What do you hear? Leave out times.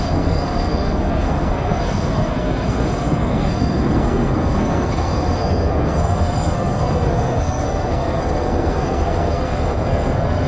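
Ezh3 metro car running through a tunnel, heard from inside the passenger car: a steady loud rumble of wheels on rails.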